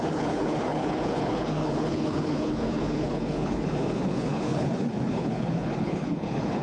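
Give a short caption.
A train of empty JHA bogie stone hopper wagons rolling past behind a Class 59 diesel locomotive, its wheels clattering steadily.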